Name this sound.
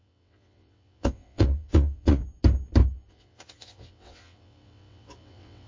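hammer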